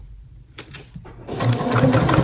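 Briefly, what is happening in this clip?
Janome HD9 straight-stitch sewing machine stitching through layered quilting cotton, topstitching.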